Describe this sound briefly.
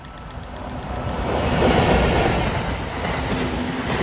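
A train passing close by with clattering wheels on the rails.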